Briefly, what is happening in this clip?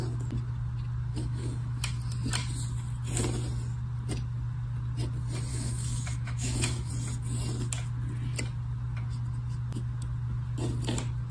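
Small knife cutting into a pumpkin's rind, a string of short, irregular scraping cuts and clicks over a steady low hum.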